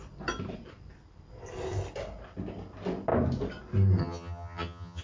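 Someone eating at a table: scattered light clinks and taps of utensils against ceramic bowls and plates, with a few short low mouth sounds while chewing.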